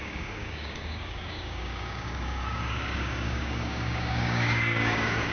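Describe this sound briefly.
Road traffic.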